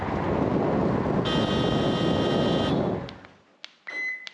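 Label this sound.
car horn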